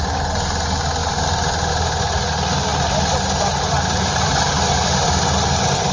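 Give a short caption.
Small engine of a portable concrete mixer running steadily, under the chatter of many voices from a crowd.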